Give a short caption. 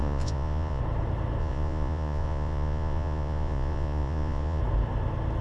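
Peterbilt semi truck's diesel engine running, heard from inside the cab as a steady low drone with road and cab noise.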